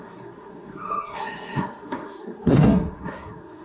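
A short high-pitched squeak and a few light clicks, then one loud thump about two and a half seconds in, dying away over half a second, over a faint steady hum.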